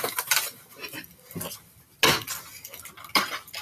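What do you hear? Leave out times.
Hard objects being handled and set down on a wooden table: rustling and light clatter.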